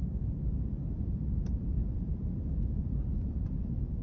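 Steady low rumble of a jet airliner's engines and airflow, heard inside the passenger cabin, with a couple of faint clicks.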